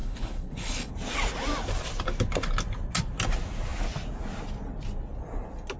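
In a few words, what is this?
handling noise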